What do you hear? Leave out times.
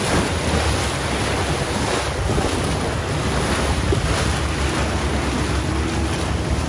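Rushing white water of a theme-park raft ride's rapids churning steadily around the raft, with wind buffeting the microphone as a low rumble.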